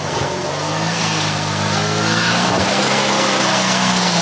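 Subaru's flat-four engine held at raised revs as it labours up a steep, rutted dirt climb, its note rising gradually and getting louder as it nears. Its clutch is oil-soaked from a leaking rear main seal and struggles to get the power down to the wheels.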